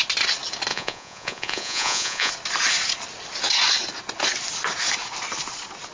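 Pages of a glossy photobook being turned by hand: soft paper swishes and light taps, with a sharper tap about two seconds in.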